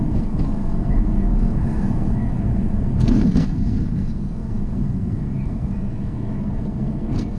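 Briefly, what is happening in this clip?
Car cabin road noise, the engine and tyres running steadily.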